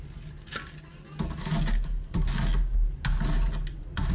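Mandoline slicer with a dicing attachment cutting an onion: the plastic safety holder is run up and down across the stainless steel blades in repeated rattling, clattering strokes, about one a second.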